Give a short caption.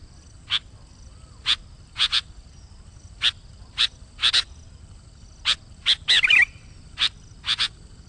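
Sooty-headed bulbul (kutilang) calling.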